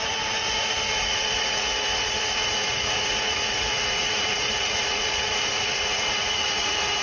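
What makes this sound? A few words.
power drill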